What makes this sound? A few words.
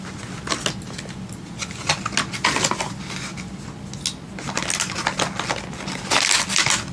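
plastic packaging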